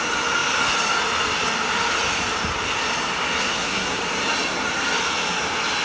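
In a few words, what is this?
freight train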